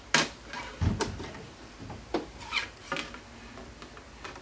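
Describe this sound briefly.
Irregular sharp clicks and light knocks of hard objects being handled.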